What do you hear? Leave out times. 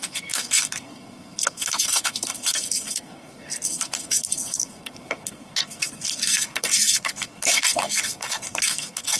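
Hands rubbing salt and turmeric into pieces of raw fish in an aluminium plate.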